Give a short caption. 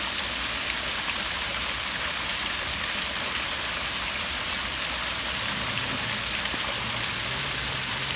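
Water from a man-made rock-wall waterfall splashing steadily down the stones into a pool.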